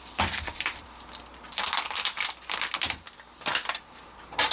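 Quick clicks and light knocks in about five short clusters as chicken breast sausages are handled and set down on a wooden cutting board.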